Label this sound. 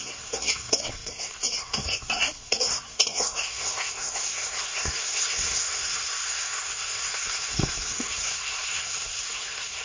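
frying food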